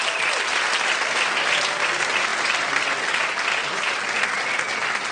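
Audience applauding, a dense steady clapping that begins to ease near the end.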